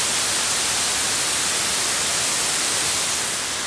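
Creek water rushing steadily over rocks, a constant even hiss that eases slightly near the end.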